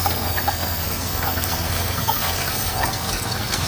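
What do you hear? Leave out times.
Tiered garden fountain trickling faintly over a steady low hum.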